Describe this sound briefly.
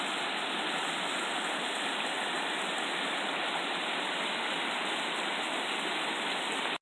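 Shallow mountain river rushing over rock ledges and a small cascade, a loud steady rush of water.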